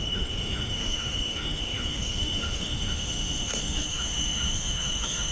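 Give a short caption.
Outdoor lakeside ambience: a steady high-pitched insect drone with a faint pulsing chirp, over a low wind rumble on the microphone.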